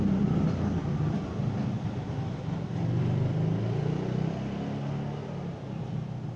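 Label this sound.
vehicle engine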